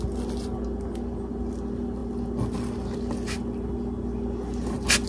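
Kitchen knife slicing raw sirloin steak into chunks on a cutting board: faint, scattered taps of the blade on the board, the loudest about four and a half seconds in, over a steady low hum.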